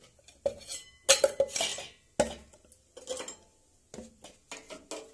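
Stainless-steel tiffin containers and lids clattering and clinking as they are handled and fitted together: a series of sharp metallic knocks, some with a brief ring, loudest between about one and two and a half seconds in.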